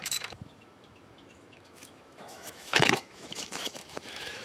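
3/8-inch ratchet with a 12 mm socket clicking as it backs out a bolt, stopping about half a second in. About three seconds in comes a short metallic clatter, followed by a few light metal clinks.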